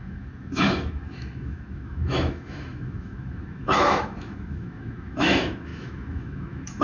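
A man breathing out hard through his nose and mouth in time with dumbbell side-bend repetitions. Five short puffs come about every second and a half, the breathing of someone working hard.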